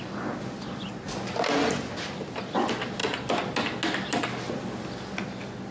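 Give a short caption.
Corded desk telephone handled.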